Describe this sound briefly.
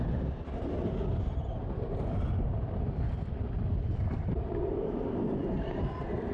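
Scooter wheels rolling over city asphalt: a steady, loud rumble with a few faint high squeals, and street traffic around.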